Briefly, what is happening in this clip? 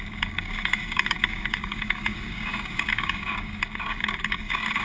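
Steady rush of airflow over a hang glider in flight, buffeting the microphone of a camera mounted on the wing.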